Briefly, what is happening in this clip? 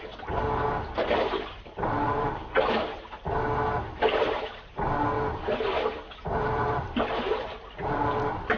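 Insignia washing machine working a load on a quick wash cycle.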